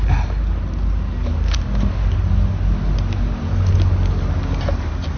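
A steady low motor hum, swelling a little about four seconds in, with a few light clicks and rustles over it.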